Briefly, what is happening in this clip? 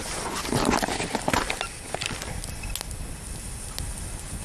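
Wood campfire crackling.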